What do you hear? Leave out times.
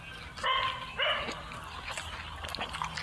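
Crunching and chewing of raw vegetables close to the microphone, with many sharp crunches. A dog barks in short yaps again and again in the background.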